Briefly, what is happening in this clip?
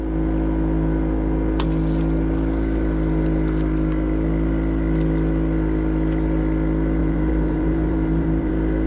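Small fishing boat's engine running at a steady speed: an even, pitched hum over a low rumble, with a couple of faint clicks.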